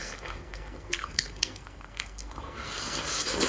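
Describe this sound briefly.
Close-up eating sounds of two people eating spicy black bean noodles and a large chicken momo: wet mouth clicks, biting and chewing.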